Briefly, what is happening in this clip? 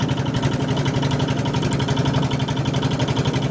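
Fishing boat's engine running steadily at one constant speed.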